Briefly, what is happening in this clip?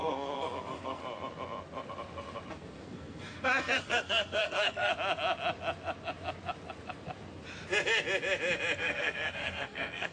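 A man laughing heartily in three bouts of rapid, evenly pulsed ha-ha-ha laughter.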